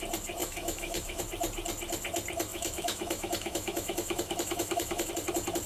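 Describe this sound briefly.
Vintage German toy vertical steam engine running under steam from its spirit-fired boiler: a rapid, even mechanical beat with a steady hiss, gradually quickening and getting louder.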